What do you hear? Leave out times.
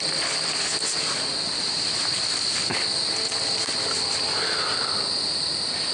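Steady high-pitched chorus of night insects such as crickets.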